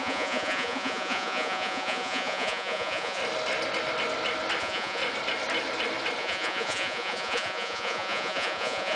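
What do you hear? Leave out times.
Hobart 4346 meat mixer-grinder with a 7.5 HP motor running steadily, a mechanical whir with fine rapid ticking.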